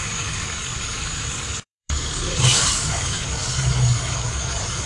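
Soft liquid sounds of thin Manchurian gravy simmering in a non-stick kadai as cornflour slurry is poured in and stirred. The sound drops out for a moment just before two seconds in.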